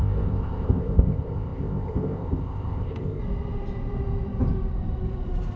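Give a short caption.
Electric commuter train heard from inside the carriage as it slows into a station: low rumble of the wheels on the rails, with the motor whine falling slowly in pitch as it brakes.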